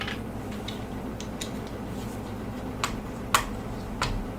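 A few faint, small clicks as a screwdriver tip seats in and turns a laptop heatsink screw: three clicks in the second half, the middle one the sharpest.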